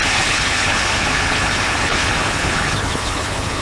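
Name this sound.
steam locomotive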